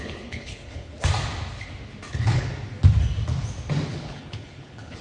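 A badminton rally: a sharp racket strike on the shuttlecock about a second in, then several heavy thuds as the players' feet land and lunge on the court floor.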